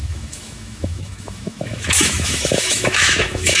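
Shuffling footsteps and small knocks on a tile floor over a low steady hum, with two brief rustles in the second half.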